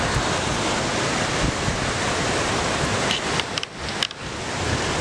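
Hurricane wind and rain making a steady rushing noise, with the wind buffeting the microphone. A few brief ticks a little past halfway.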